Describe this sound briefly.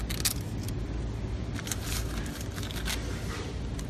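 Steady low workshop hum with a few light clicks and rustles of metal parts and plastic parts bags being handled over the engine.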